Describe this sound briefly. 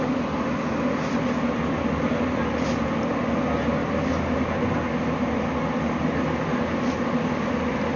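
Batata vadas deep-frying in a large kadai of hot oil: a steady, loud bubbling and sizzling with a constant low rumble underneath.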